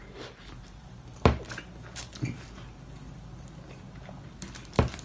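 Person chewing a mouthful of a grilled French tacos wrap, quiet mouth sounds with two sharp smacks or clicks, one about a second in and one near the end.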